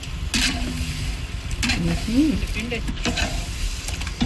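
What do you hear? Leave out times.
Chicken sizzling in a large cooking pot as it is stirred.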